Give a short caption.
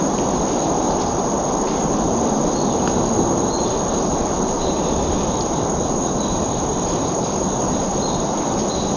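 Steady, high-pitched drone of an insect chorus in the woods.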